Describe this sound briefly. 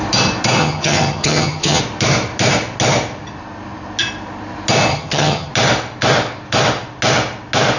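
A lathe running briefly.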